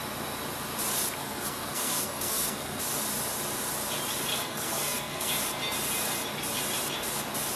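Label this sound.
airbrush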